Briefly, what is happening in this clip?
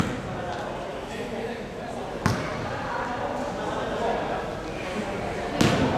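Basketball bouncing on a hard indoor court under players' voices and calls, ringing in a large gym hall.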